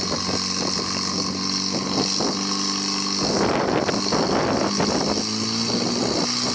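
Portable fire pump engine running hard and steady while it drives water through the attack hoses. About halfway through a rushing noise rises over it for a couple of seconds, and near the end the engine note steps up a little.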